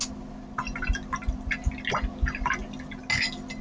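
Paintbrush being rinsed in a glass jar of water: faint, scattered small clinks against the glass with little splashes and drips.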